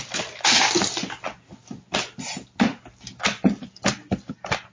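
Blue slime packed with styrofoam balls being squeezed and kneaded by hand, giving a run of irregular crackles and squelching pops, loudest about a second in.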